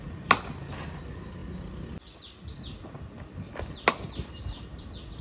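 Two sharp knocks of a willow cricket bat striking a leather ball, about three and a half seconds apart, the first the louder. Birds chirp in short falling notes in the second half.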